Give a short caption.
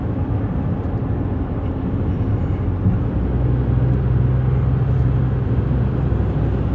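Steady road and engine noise of a car driving, heard from inside the cabin, with a low, even hum underneath.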